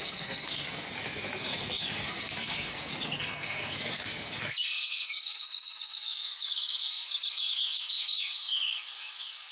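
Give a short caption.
Small birds chirping and singing.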